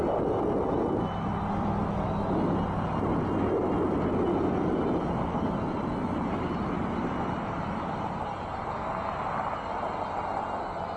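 Wind buffeting the microphone and tyre rumble from an e-bike riding along a paved path, with a faint low steady hum underneath. It swells and fades unevenly and eases off gradually as the bike slows.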